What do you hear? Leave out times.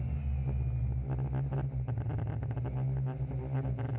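Quadcopter motors and propellers running in flight.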